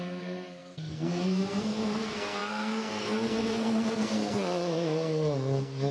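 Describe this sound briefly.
Peugeot 206 rally car driven hard on a tarmac special stage, its engine revs climbing and dropping again and again through gear changes and lifts.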